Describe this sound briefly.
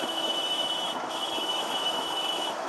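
Miniature train in motion, heard from a riding passenger car: a steady rumble and clatter of the cars running on 7.5-inch gauge track.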